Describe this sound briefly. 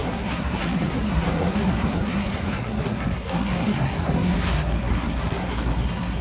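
Intercity bus cruising on the highway, heard from inside the cabin: a steady low rumble of engine and road noise, with a few faint clicks and rattles.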